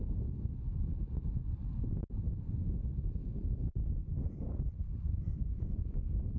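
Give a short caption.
Wind buffeting the microphone of a camera carried on a moving bicycle.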